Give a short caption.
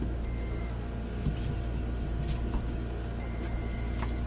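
Steady low hum.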